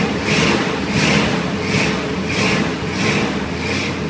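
The 1986 Chevy K5 Blazer's 350 V8, with its Quadrajet carburetor, running and rising and falling in quick repeated surges, about three every two seconds. It is being kept alive by pumping the accelerator so the accelerator pump squirts fuel in, because the carburetor is half plugged up.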